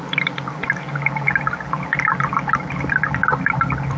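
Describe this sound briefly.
Trickling stream water heard underwater: a dense, irregular patter of small bubble pops and gurgles over a steady low hum.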